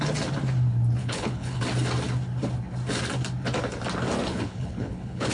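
Light rustling and scattered clicks of costume pieces and belongings being handled and set down, over a steady low hum.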